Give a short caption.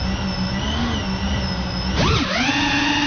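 GEPRC Cinelog 35 cinewhoop's brushless motors and ducted propellers.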